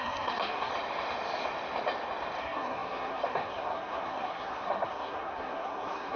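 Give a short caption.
Kanto Railway KiHa 2100-series diesel railcar sounding its warning horn for an ungated level crossing: a short blast.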